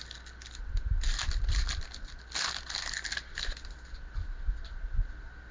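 Crinkling and crackling of a baseball card pack's foil wrapper and the cards inside being handled, in irregular clusters of crackles.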